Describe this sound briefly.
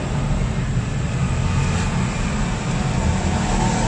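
Steady low-pitched background rumble with no distinct events.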